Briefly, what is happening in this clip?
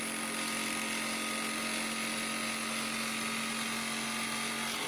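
Bench drill press motor running steadily while a spade bit with a poorly sharpened edge bores a shallow recess into a block of hardwood.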